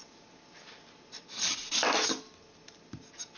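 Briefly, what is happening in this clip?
Garlic cloves being chopped with a knife on a wooden cutting board.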